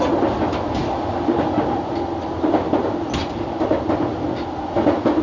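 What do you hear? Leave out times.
Tobu 6050 series electric railcar running at speed, heard from the driver's cab.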